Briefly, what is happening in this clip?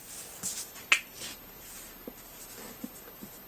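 A few short clicks and taps of plastic cosmetic tubes and bottles being handled.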